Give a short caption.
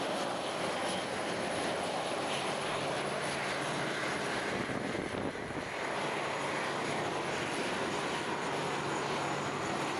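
Boeing 737-300's CFM56 turbofan engines at taxi power: a steady loud rush with a high, thin whine over a low hum.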